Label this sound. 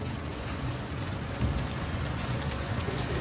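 wok burner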